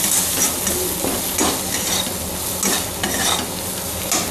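Flat metal spatula stirring and scraping onion-and-spice masala as it fries in oil in a metal kadhai. A steady sizzle runs under several sharp scrapes of the spatula against the pan, the loudest near the end.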